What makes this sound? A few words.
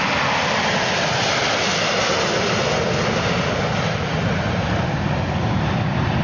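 jet airliner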